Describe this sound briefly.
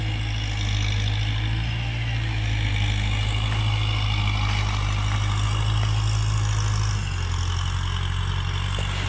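Tractor engine running steadily.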